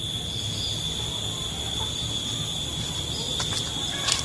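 Steady high-pitched drone of insects, crickets or cicadas, over a low outdoor hum, with a few faint clicks near the end.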